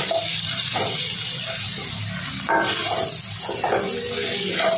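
Mutton and masala frying in oil in a stainless steel kadai, sizzling steadily, while a wooden spatula stirs and scrapes through the pieces in repeated strokes.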